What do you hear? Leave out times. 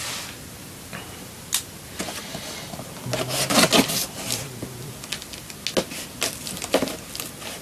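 Knife slitting the packing tape on a cardboard box: a run of short scraping and tearing strokes, with a few sharp knocks as the box is handled.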